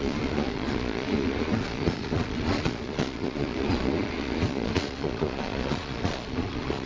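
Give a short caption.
Passenger train wheels rolling over jointed track: a steady rumble with many short clicks as the wheels cross the rail joints.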